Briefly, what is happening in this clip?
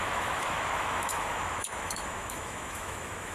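Shinkansen bullet train passing at speed.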